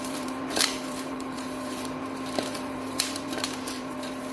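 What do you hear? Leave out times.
Hands kneading soft cooked semolina dough in a stainless steel plate: scattered light taps and clicks against the steel, over a steady hum.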